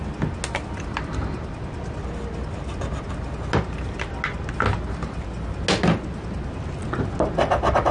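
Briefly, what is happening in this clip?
Light handling sounds on a tabletop: scattered clicks and taps of a marker and a plastic scratcher on a scratch-off lottery ticket, as a number is circled in marker.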